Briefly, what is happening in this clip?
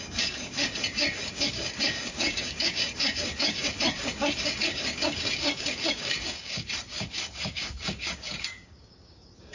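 A hand saw cutting into a fallen log.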